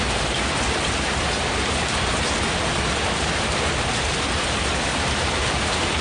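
Steady rain falling: an even patter of drops.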